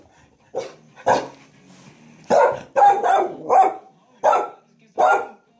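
A dog barking at a vacuum cleaner: about nine barks, two single ones, then a quick run of four or five in the middle, then two more spaced apart.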